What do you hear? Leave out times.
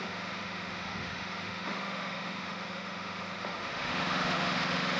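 Diesel engine of a Deutsche Reichsbahn class 132 ("Ludmilla") locomotive, a Kolomna 16-cylinder, running at a standstill with a steady low hum.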